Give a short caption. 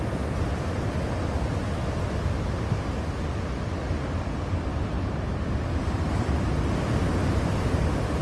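Ocean surf.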